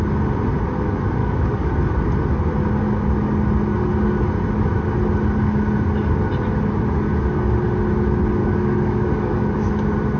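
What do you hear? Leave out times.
Cabin noise of a Boeing 737 MAX 8 heard from a window seat: its CFM LEAP-1B turbofan engines and the airflow make a steady, loud rumble with a few steady tones. A low hum rises and fades several times.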